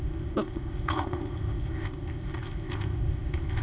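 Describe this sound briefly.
Wet squelching and small splashes of feet and hands moving in shallow mud and water.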